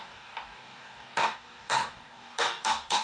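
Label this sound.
hammer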